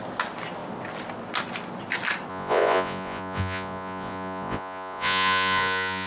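A few light knocks and a brief clatter from 2x4 lumber being handled. About five seconds in, an electric router with a quarter-inch round-over bit starts a steady whine that drops slightly in pitch.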